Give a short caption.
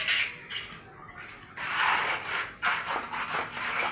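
Steel mason's trowel scraping and spreading wet cement mortar, in many short, irregular strokes with a few brief pauses.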